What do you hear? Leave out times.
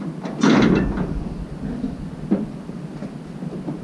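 Pickup truck door and hood being worked.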